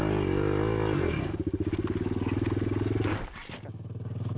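Enduro motorcycle engine revving hard under load on a climb, then dropping about a second in to a lower, evenly pulsing run; near the end it dips and is heard quieter.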